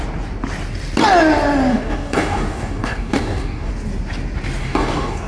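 Tennis rally on clay: four sharp tennis-ball hits about a second apart, the first, about a second in, with a player's falling grunt as he strikes the ball.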